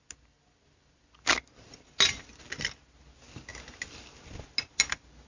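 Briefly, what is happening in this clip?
Small metal parts clicking and clinking as a Linkert carburetor's aluminium float bowl and a small ruler are handled to check the float height. There is one light tick.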